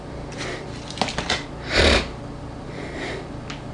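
Mobile phones being handled on a tabletop: a few light clicks and taps as they are picked up and set down, then a short, louder puff of noise about two seconds in.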